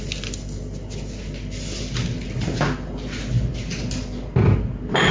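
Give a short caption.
A few light knocks and clatters of kitchen things being handled on a counter.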